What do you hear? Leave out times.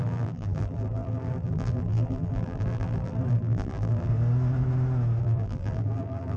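Opel Corsa Rally4's turbocharged three-cylinder engine heard from inside the cabin, revving hard and shifting up and down through its gears again and again.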